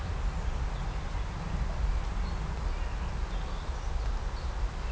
Friedhof Baumschulenweg, Berlin, Deutschland - cemetery ambience, trains
at the edge of cemetery Friedhof Baumschulenweg, Berlin, rather cold spring morning, trains passing by, city sounds in a distance, park ambience
(Sony PCM D50 DPA4060)
Berlin, Germany, 28 April 2019